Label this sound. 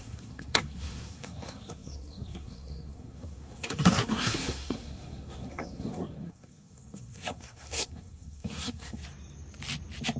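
knife chopping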